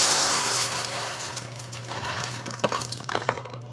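Whole coffee beans poured from a bag into a clear plastic espresso-grinder bean hopper: a dense clatter of beans on plastic that thins out and fades over the first couple of seconds. It ends in a few scattered clicks.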